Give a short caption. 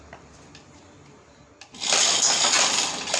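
Sawmill saw cutting through a trembesi (rain tree) log.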